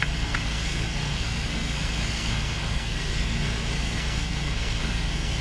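Wake boat's engine running steadily under way, a constant low drone, with the rush of the churning wake water behind it.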